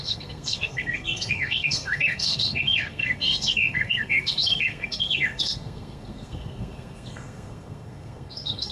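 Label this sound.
bird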